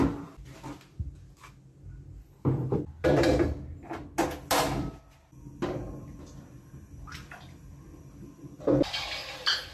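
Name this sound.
frying oil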